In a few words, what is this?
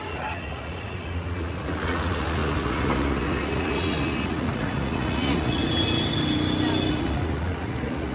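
vehicle horn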